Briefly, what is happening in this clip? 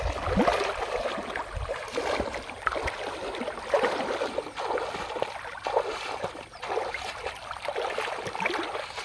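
Water splashing and sloshing as a person wades through shallow water, the churning around the legs going on without a break.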